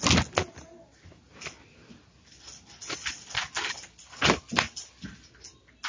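Plastic K'nex roller-coaster track pieces clicking and rattling as they are handled and fitted together: a scatter of light clicks with quiet gaps between them.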